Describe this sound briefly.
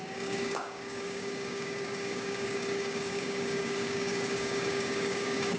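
Cricket bowling machine's spinning wheels running with a steady whine.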